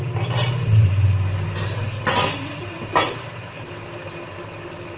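A low rumble swells and fades over the first couple of seconds, with four short scrapes and clinks of metal on the aluminium cooking pot.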